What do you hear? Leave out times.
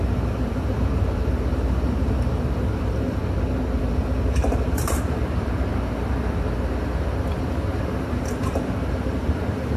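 Steady low background rumble, with scattered light clicks and taps.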